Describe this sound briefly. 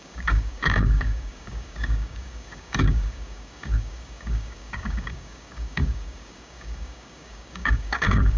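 Skateboard being popped and landing.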